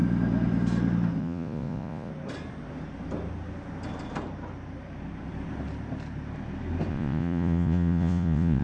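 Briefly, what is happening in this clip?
MK45 narrow-gauge diesel locomotive running as it runs around its train.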